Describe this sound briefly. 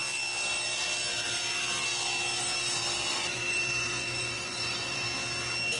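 A table saw running as its blade cuts through a plywood panel: a steady motor whine under the hiss of the cut.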